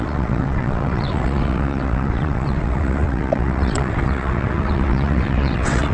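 Outdoor ambience: a steady low rumble with faint, short high chirps scattered through it, a single click about four seconds in and a brief hiss near the end.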